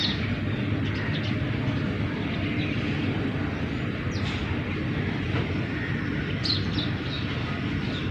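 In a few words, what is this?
bird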